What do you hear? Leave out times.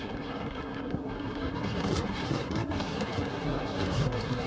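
Honda CX500 V-twin engine running under a ride, mixed with wind buffeting the microphone.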